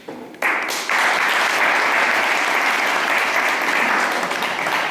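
Audience clapping, starting suddenly about half a second in and dying away near the end.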